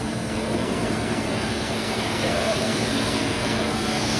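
Mori Seiki NHX 8000 horizontal machining centre powered up and running, giving a steady machine whir with a constant low hum.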